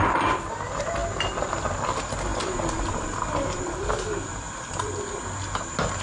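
Stainless steel pots and kitchen utensils clattering loudly once, early on, followed by scattered light clinks of metal on metal.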